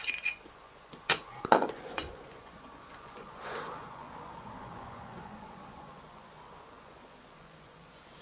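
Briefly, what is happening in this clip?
Small clicks and clinks of a clip-on power lead being handled and attached.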